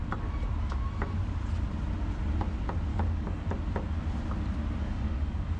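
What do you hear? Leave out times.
Cleaver chopping braised pork on a thick wooden chopping board.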